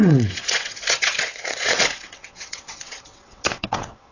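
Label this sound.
card wrapper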